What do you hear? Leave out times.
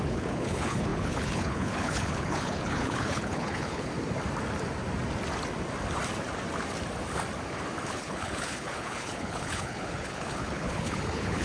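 Ocean surf rushing steadily, with wind buffeting the microphone in irregular gusts.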